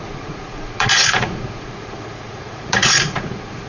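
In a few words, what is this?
ratchet wrench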